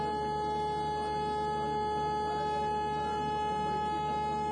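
Indian Railways locomotive horn sounding one long, steady blast on a single pitch, over a low steady hum.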